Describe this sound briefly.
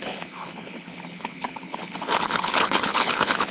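A plastic instant-coffee sachet being torn open.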